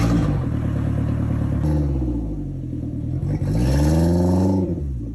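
Just-started Suzuki outboard motor running with its cowling off on flush water, revved up and back down about three times.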